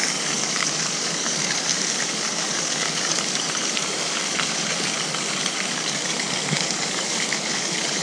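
Pond fountain spraying: a steady, even splashing hiss, with a few faint clicks.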